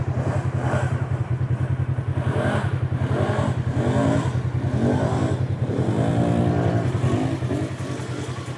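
Four-wheeler (ATV) engine running hard and revving up and down repeatedly as it is ridden through shallow water, with water splashing.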